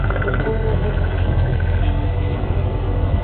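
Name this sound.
animal trill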